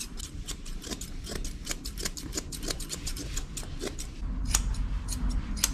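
Grooming scissors snipping quickly through dog fur around a paw, several snips a second.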